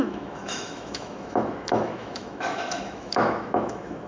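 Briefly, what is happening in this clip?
A child eating a sandwich: chewing and lip smacks come as a string of sharp clicks.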